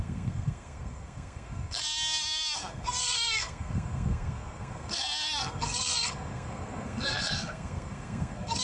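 Two goats, a kid and an adult, bleating repeatedly: about five loud bleats, several coming in quick pairs, each with a wavering pitch, and another beginning near the end.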